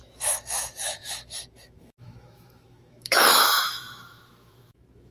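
A person breathing into the microphone: a run of short puffs that fade away, then one loud gasp-like breath about three seconds in.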